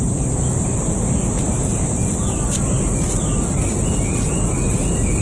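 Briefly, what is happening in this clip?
Outdoor seaside ambience: a steady low rumble and a constant high hiss.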